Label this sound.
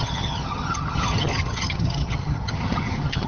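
fish splashing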